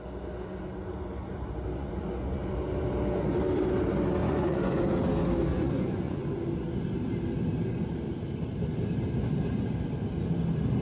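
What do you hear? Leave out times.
Electric train passing through a station.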